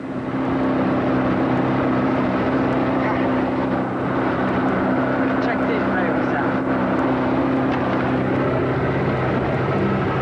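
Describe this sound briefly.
Motorboat engine running steadily with the boat underway, a low even hum with wind noise.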